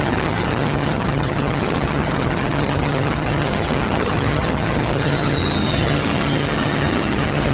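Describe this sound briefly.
Mark VI patrol boat's engines running steadily under way, with wind and rushing water noise.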